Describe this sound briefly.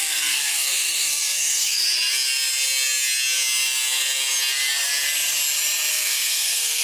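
Angle grinder with its disc cutting and grinding sheet-steel body metal: a steady, loud grinding hiss over the motor's whine, which dips and rises in pitch as the disc is pressed into the metal.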